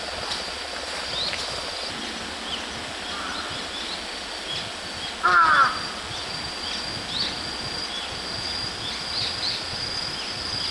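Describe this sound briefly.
Birds calling outdoors: small birds give short high chirps throughout.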